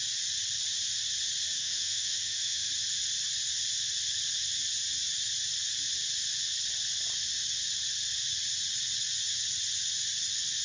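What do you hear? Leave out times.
Steady, high-pitched insect chorus, several layered tones running without a break, over a low rumble.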